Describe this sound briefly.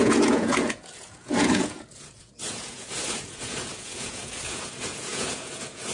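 Dry onion and garlic skins rustling and crackling in stretches as they are handled and pressed into potting soil.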